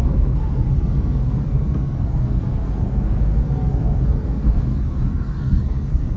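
Cabin noise of a Renault Kwid 1.0 three-cylinder hatchback on the move: a steady low rumble of engine and road noise heard from inside the car.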